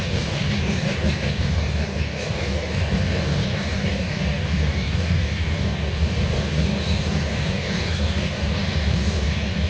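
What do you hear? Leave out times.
A train passing close by, its wheels running steadily over the rails throughout.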